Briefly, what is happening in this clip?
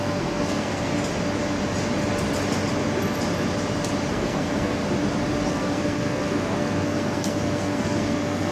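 Electric train standing at the platform, its fans and converters giving a steady hum and whir. Two low tones sit over an even rushing noise and do not change.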